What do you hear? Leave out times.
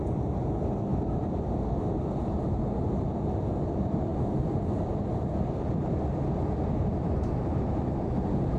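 ER2T electric multiple unit running on the rails with a steady rumble and occasional clicks.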